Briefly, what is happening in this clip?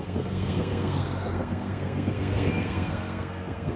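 A motor vehicle's engine running steadily close by on the road.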